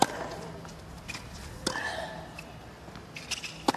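Tennis rally on a hard court: three racket strikes on the ball about two seconds apart, with fainter ball bounces between them and a short vocal sound just after the second hit.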